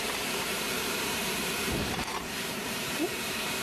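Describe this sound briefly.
Steady hiss and hum of a forge running, while a red-hot saw-steel knife blade is quenched in a pipe of oil, hissing as the oil flares up.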